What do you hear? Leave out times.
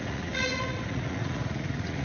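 Street traffic on a flooded road: a steady rush of vehicle engines and wheels moving through water.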